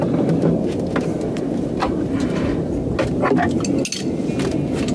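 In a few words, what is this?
wrench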